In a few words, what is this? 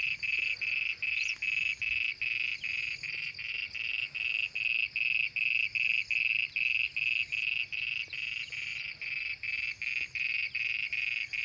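frog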